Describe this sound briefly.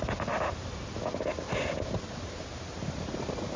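Rustling and scattered short clicks and knocks, the handling noise of a phone being moved around by hand.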